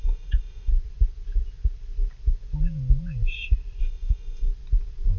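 Small waves lapping against a waterproof action-camera housing at the waterline: low, dull thumps, two or three a second.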